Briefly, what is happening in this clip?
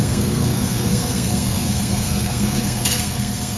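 Raw beef burger patty sizzling on a hot flat-top griddle, a steady hiss over a low steady hum.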